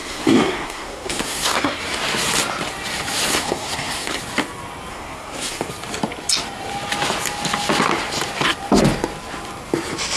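A cardboard camcorder box being picked up, turned over and handled: irregular scrapes, taps and rustling of cardboard, with clothing rustling as the person shifts on the carpet.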